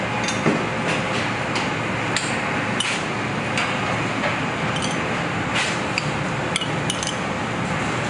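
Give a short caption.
Metal spoon clinking and scraping against a ceramic bowl as diced tuna tartare is stirred, with irregular sharp clicks over a steady hiss of kitchen ventilation.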